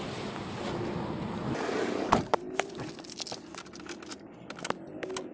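A car door shuts with a sharp thud about two seconds in, cutting off the street noise, followed by a scatter of small clicks and knocks from handling things inside the car cabin.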